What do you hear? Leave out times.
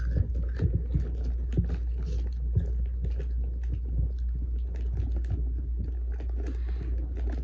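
Takis rolled tortilla chips being chewed, with irregular crunching crackles, while a hand rustles in the foil snack bag. A steady low hum runs underneath.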